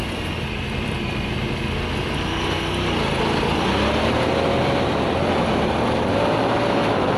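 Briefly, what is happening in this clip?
Honda Pioneer 1000 side-by-side's twin-cylinder engine running as it drives over dirt and gravel, with tyre and road noise underneath.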